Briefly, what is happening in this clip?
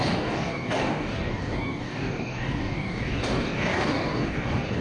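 Railway coal wagons moving slowly through a wagon tippler, steel clanking and knocking now and then.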